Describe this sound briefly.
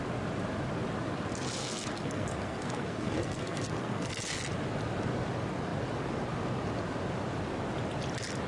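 Steady rush of flowing water, with three brief hissing bursts.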